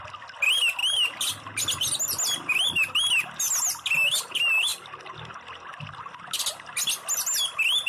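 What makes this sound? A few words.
thrush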